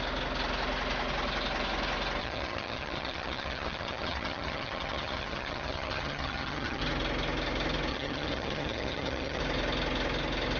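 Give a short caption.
Boat's inboard diesel engine idling steadily with a knocking diesel clatter.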